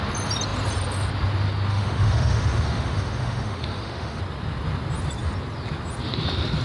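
Town-centre street traffic noise, with a vehicle's engine rumble swelling about two seconds in.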